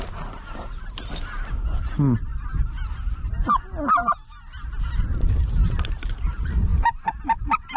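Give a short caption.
Specklebelly (greater white-fronted goose) calling.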